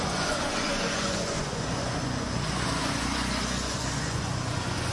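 Road traffic: a motor vehicle's engine running close by over a steady low rumble of street noise.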